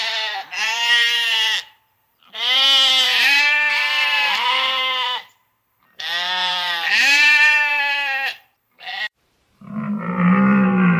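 A farm animal bleating: long, wavering calls in three bouts with short gaps between them. About nine seconds in, a different, lower-pitched sound takes over.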